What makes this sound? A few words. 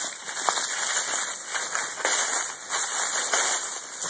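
footsteps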